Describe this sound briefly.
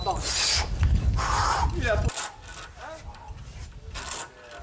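Indistinct voices mixed with scattered clicks and knocks.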